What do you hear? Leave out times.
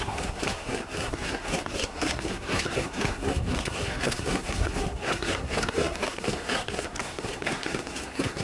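Bow drill in use: a wooden spindle spun by a corded bow grinds and rasps in its socket in a chaga tinder-fungus hearth, stroke after stroke, working the fungus toward a smouldering ember.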